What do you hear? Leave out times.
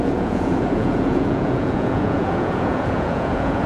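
Tram running on its rails.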